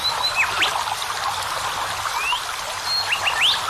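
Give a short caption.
Waterfall water rushing steadily, with birds chirping over it all the while: quick rising whistles, short high notes, and now and then a fast run of three or four chirps.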